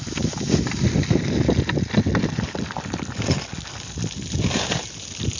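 Wind buffeting the phone's microphone as a gusty low rumble, with a few short crunches of footsteps on loose scree about midway and near the end.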